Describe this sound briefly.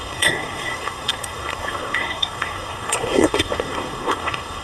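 Close-up eating sounds: a person chewing and crunching grilled food, with many small mouth clicks.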